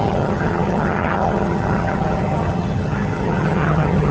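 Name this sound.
propeller airplane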